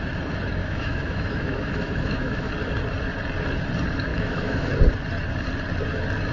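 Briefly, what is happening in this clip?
Steady rush of wind and road noise from a bicycle ride, with several sharp knocks and rattles scattered through it.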